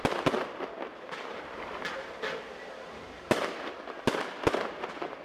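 Aerial fireworks shells bursting overhead: an irregular series of sharp bangs, several within each second. The loudest bangs come right at the start and just before three and a half seconds in.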